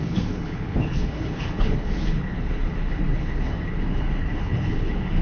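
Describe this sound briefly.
Toronto subway train heard from inside the car as it pulls away and picks up speed: a steady rumble of wheels on track growing louder.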